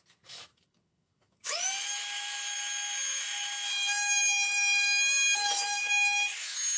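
Cordless compact router starting up about one and a half seconds in, quickly rising to a steady high whine. It gets louder and rougher in the middle as the bit cuts along the hardwood edge, then runs evenly again near the end.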